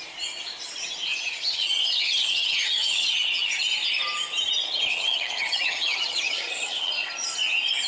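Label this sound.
bird chorus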